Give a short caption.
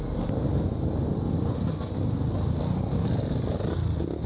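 Off-road trail motorcycle running as it rides along, a steady low engine rumble with wind noise on the microphone.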